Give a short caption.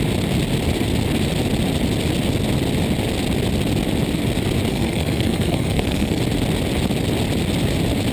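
Steady drone of a Cessna 172's engine and propeller in cruise flight, heard on a camera mounted outside under the wing with air rushing over it.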